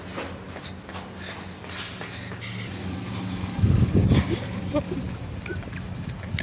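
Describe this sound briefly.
Handling noise from a phone camera being carried down a building.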